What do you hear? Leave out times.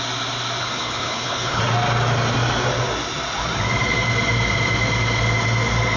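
CNC router's HSD 10 hp spindle milling 6061 aluminium plate with a double-spiral end mill, a steady machining whine over the hiss of the oil mister.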